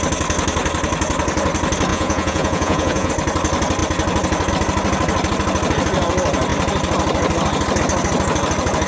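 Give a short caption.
Miniature steam traction engine running as it is driven, with a fast, steady mechanical beat.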